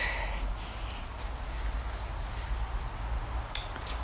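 Handling noise from a folding e-bike being folded by hand: a short scrape or rustle at the start and a single sharp click near the end, over a steady low rumble.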